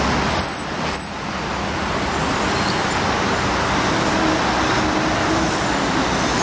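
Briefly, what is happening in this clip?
Loud, steady street traffic: cars, taxis and buses running by in a continuous rush of engines and tyres.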